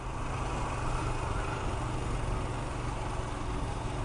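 Royal Enfield Scram 411's single-cylinder engine running steadily while the motorcycle cruises, with no change in revs. It runs smoothly, without pinging.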